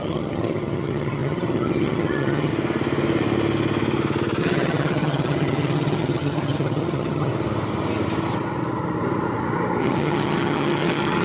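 Motorcycle engines passing along the road: the engine hum grows to its loudest about three and a half to four and a half seconds in, fades away, and a second one draws near at the end.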